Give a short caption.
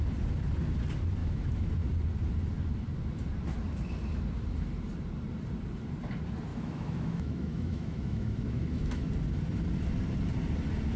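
Cabin noise of a Chevrolet 4500 ARBOC SOF 27 shuttle bus on the move: a steady low engine-and-road rumble, with a few faint clicks and rattles.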